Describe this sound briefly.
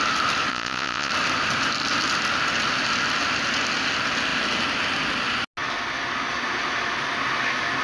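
HO scale model train running along the layout track, with twin C36 diesel models hauling cement wagons: a steady whir and rolling noise from the locomotives' motors and the wheels on the rails.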